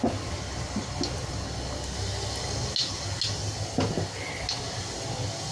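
Mustard and cumin seeds spluttering in hot ghee for a dal tempering: scattered sharp pops, about six, over a faint sizzle. The loudest pop comes a little past two and a half seconds in.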